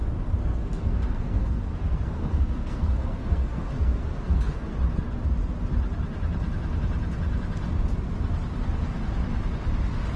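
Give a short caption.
Wind buffeting the microphone and road noise on a moving bicycle: a heavy, uneven low rumble throughout.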